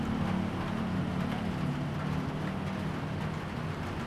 大仁街, Tamsui District, New Taipei City - heavy rain
thunderstorm, Traffic Sound
Zoom H2n MS+XY